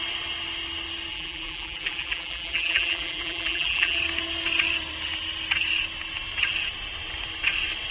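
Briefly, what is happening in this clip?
Tarot 450 Sport electric RC helicopter in flight: the high-pitched whine of its electric motor and spinning rotor, bending up and down in pitch as it moves about and passes.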